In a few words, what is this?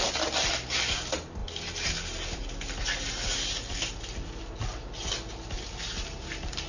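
packaging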